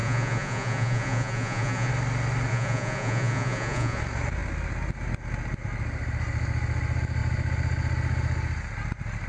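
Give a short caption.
Triumph Bonneville T120 parallel-twin motorcycle engine under way, rising in pitch as it accelerates and dropping back at each gear change.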